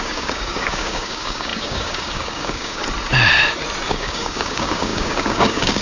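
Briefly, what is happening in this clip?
Mountain bike rolling over a rough trail: tyres crunching on loose stones and the bike rattling, with a continual patter of small knocks.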